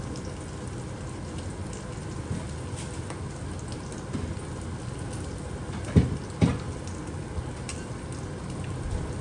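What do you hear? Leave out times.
Steady sizzling of sea bass fillets and spinach in sauce frying in two pans.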